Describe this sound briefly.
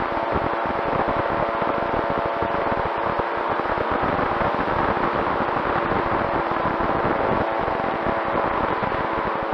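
E-flite Air Tractor RC plane's electric motor and propeller heard from an onboard camera in flight.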